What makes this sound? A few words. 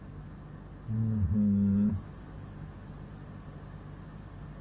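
human voice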